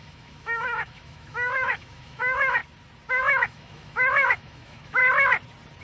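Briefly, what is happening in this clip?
Quail (batair) calling.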